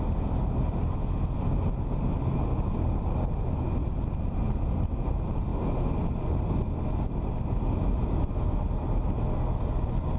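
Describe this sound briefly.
Polaris Sportsman 500 ATV's single-cylinder four-stroke engine running under way, heard close from the rider's seat.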